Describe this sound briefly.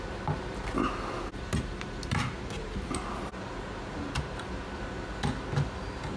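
Plastic rocker switches being pressed and snapped into cut-out holes in a panel: scattered sharp clicks.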